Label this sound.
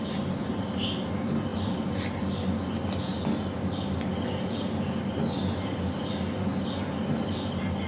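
scissors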